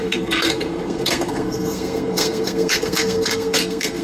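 Hand spice grinder being twisted over a plate, its mill giving short sharp clicks, a few at first and then several a second from about halfway in, over a steady low hum.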